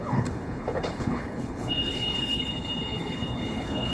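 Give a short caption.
Inside a tram.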